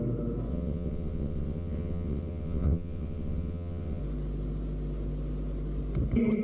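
Steady low electrical hum, with a single thump about two and a half seconds in. Near the end a man's voice starts chanting.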